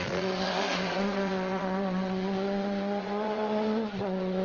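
Volkswagen hillclimb race car's engine running hard at high, steady revs as the car drives through a bend and away, with a brief break in the sound near the end before it picks up again at the same pitch.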